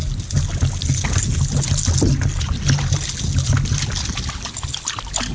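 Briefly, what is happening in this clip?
Wind rumbling on the microphone, with water lapping against a fishing kayak's hull and a hiss that comes and goes.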